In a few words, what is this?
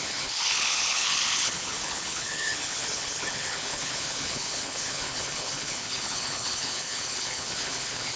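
angle grinder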